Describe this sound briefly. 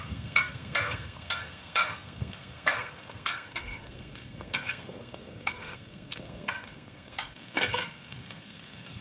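Eggs sizzling as they fry on a large flat open pan.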